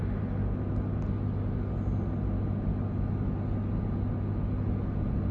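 A steady low hum with an even rush of noise, unchanging throughout: a machine or fan running.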